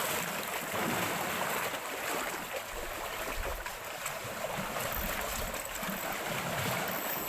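Lake water lapping and washing against a rocky shore, a steady wash of noise, with occasional low rumbles of wind on the microphone.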